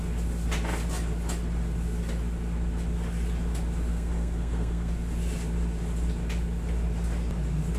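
Steady low hum of a room air conditioner, with a few faint soft clicks and rustles as hands work over a shirted shoulder during a massage, and a short low voiced hum near the end.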